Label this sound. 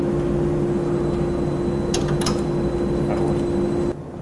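machine hum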